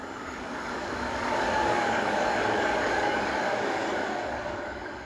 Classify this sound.
Soundscapes > Urban